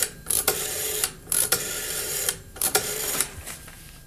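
Rotary telephone dial being turned and released, a number being dialled: about four whirring runs of rapid clicks as the dial spins back, each half a second to a second long, with short pauses between them.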